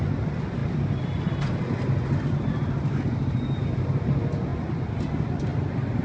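Steady low rumble of street traffic with an engine hum running under it, and a few faint clicks and knocks.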